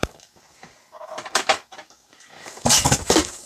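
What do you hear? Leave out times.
Hard plastic graded-comic slabs being handled.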